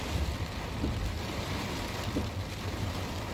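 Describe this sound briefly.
Heavy rain pattering on a car's roof and windshield, heard from inside the moving car, with countless small drop ticks over a steady low rumble of the car on the wet road.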